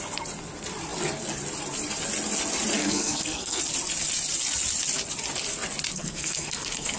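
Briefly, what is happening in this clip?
Water from a hose spraying and splattering against a tractor's metal body and tyres: a steady hissing rush broken by many small splashes.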